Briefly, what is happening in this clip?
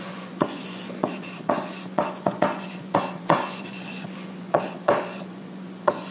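A stylus tapping and clicking against an iPad's glass screen while writing by hand.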